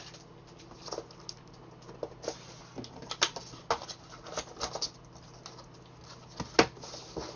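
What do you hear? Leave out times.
Plastic wrapping crinkling and tearing off a trading card box, with scattered clicks and knocks as the cardboard box and a plastic-wrapped stack of cards are handled.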